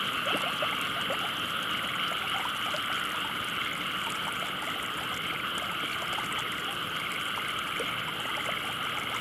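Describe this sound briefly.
A dense chorus of many frogs calling together in a steady massed trill.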